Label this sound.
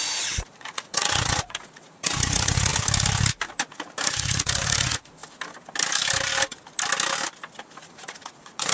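band saw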